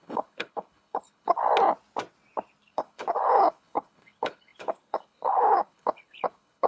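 A hen in a nesting box clucking in short sharp notes, with a longer harsh protest call about every two seconds. She is being disturbed by a hand reaching under her.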